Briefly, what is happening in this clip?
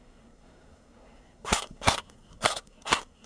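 Airsoft gun fired on semi-automatic: a quick string of six sharp shots.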